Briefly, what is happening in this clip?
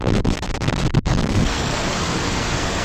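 Small vehicle's motor running, recorded very loud and distorted by a camera riding on the vehicle.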